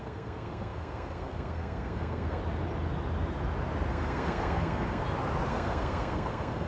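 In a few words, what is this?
street ambience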